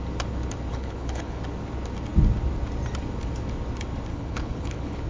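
Scattered small plastic clicks and taps as a laptop's memory compartment cover is set back in place and a screwdriver is put to its retaining screw, with one dull thump about two seconds in.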